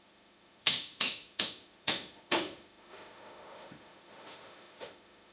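Five sharp, evenly paced footsteps of hard-soled shoes on a vinyl tile floor, each ringing briefly in the bare room, followed by faint shuffling and a small click.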